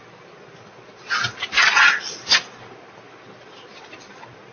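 A brief clatter of small knocks and clicks, lasting about a second and ending in a single sharper click. Faint steady hiss before and after.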